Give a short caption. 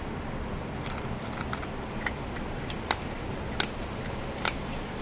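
Cat crunching dry kibble.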